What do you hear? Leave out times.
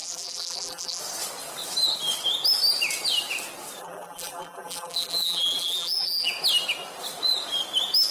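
Oriental magpie-robin singing.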